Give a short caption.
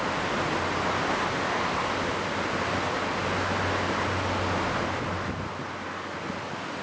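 Small, waist-high surf breaking and washing up a sandy beach.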